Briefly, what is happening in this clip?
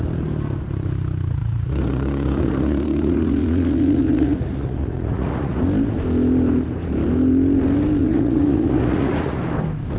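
Stock Honda CRF110F's small 110 cc air-cooled single-cylinder four-stroke engine run hard around a dirt track, its pitch climbing and falling again and again as the throttle is opened and rolled off, with a few sharp drops where the throttle is chopped. Steady wind noise runs under it.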